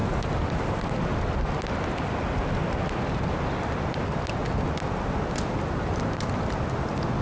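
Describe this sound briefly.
Wood campfire burning, with irregular sharp crackles and pops over a steady soft hiss.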